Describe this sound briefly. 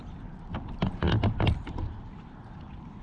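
Water splashing and sloshing around a kayak.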